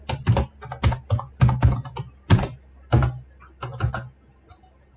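Typing on a computer keyboard: irregular keystroke clicks, a few a second, thinning out near the end.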